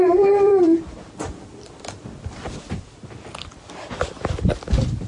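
A girl's voice singing a short wavering note for about a second, then faint scattered clicks and handling noise. Rustling starts near the end.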